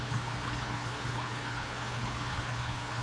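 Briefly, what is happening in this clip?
Steady low mechanical hum with an even hiss, unchanging throughout.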